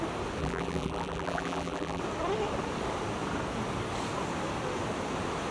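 Steady wash of ocean surf mixed with wind noise on the microphone.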